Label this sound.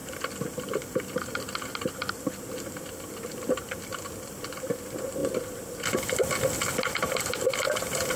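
water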